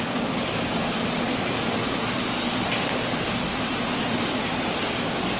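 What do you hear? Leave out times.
Steady background hiss.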